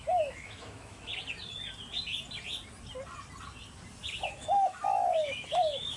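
Red-whiskered bulbuls chirping and warbling in short bursts, over which a dove coos a phrase of short, low notes once at the start and again about four seconds in.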